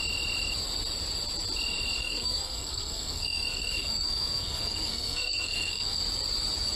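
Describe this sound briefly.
Night-time insect chorus.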